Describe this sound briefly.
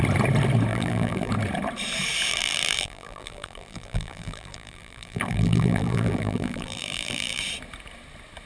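A scuba diver's open-circuit regulator breathing underwater.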